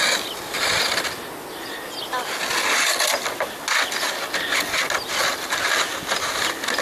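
Irregular short bursts of crunching and scraping in packed snow, a few seconds apart.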